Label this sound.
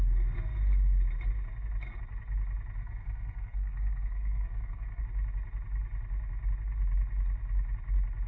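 UTV engine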